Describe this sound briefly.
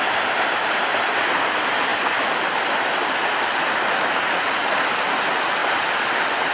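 Steady, even rush of water flowing in a concrete field ditch.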